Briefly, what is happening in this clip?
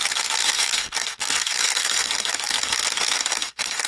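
A dense run of rapid clicking with a hiss, stopping briefly several times.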